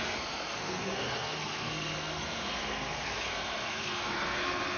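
Handheld hair dryer blowing steadily, a continuous even rush of air and motor noise.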